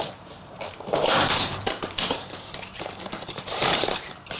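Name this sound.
card pack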